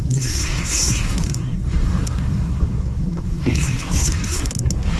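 Fishing reel being cranked in two spells of fast, fine clicking while a hooked lake trout is reeled in, the first about half a second in and the second near four seconds in, over a steady low rumble.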